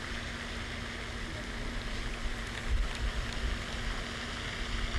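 Wind rumbling on the microphone over a steady outdoor hiss, with a gust about three seconds in. A faint steady hum runs underneath and stops near the end.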